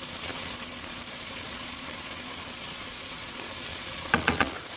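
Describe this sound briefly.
Rice cooking in a pot with a steady hiss while a wooden spoon stirs it.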